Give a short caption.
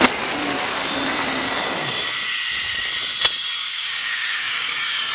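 Zip-line trolley pulleys running along the steel cable: a steady whirring whine over rushing noise.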